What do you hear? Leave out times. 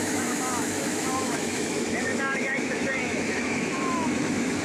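A pack of racing go-kart engines running together at speed, a steady engine drone.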